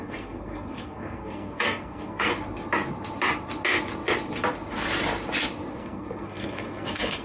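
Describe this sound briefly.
Small kitchen knife clicking and tapping irregularly against a metal baking tray as it presses and crimps a puff-pastry edge.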